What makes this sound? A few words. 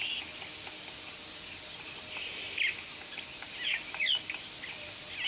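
birds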